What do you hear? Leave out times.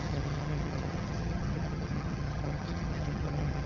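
Tractor engine running steadily under load, heard from inside the cab, together with the clatter of a trailed potato harvester at work.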